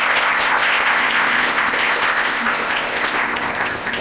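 Audience applauding: steady clapping from a large crowd in a hall, easing off near the end.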